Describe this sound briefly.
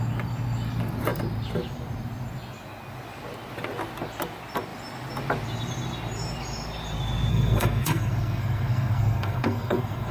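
Metal screwdriver shaft clicking and scraping against the microwave's sheet-steel chassis and high-voltage capacitor terminals while it is worked in to discharge the capacitor.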